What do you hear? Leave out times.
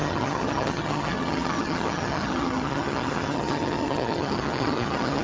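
Dense, steady experimental noise-drone texture: a rumbling wash of noise with short faint tones drifting through it.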